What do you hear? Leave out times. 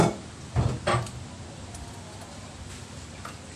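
Bicycle rear wheel being refitted into the frame by hand: scattered metal clicks and knocks from the chain, derailleur and wheel.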